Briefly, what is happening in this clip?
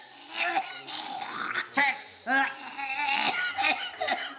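A man belching loudly over and over, a string of long voiced belches and groans that rise and fall in pitch.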